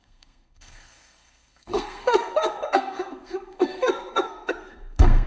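A man laughing heartily: a quick run of 'ha' syllables, each falling in pitch, starting about one and a half seconds in. A loud low thump comes near the end.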